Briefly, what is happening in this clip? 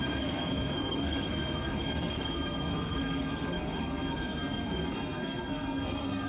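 Train running close by: a steady loud rumble with several steady high-pitched tones held over it.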